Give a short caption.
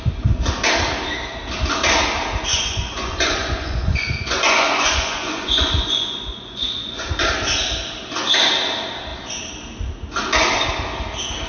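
Squash rally in doubles play.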